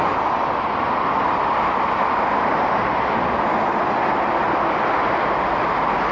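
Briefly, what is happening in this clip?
Boeing 737's twin jet engines running at low thrust as the airliner taxis and turns on the runway.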